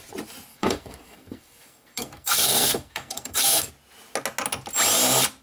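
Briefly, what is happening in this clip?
Cordless drill/driver running in short bursts.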